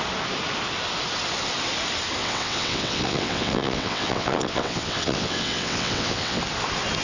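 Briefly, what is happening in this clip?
Strong monsoon wind and rain making a steady rushing noise, with gusts buffeting the microphone.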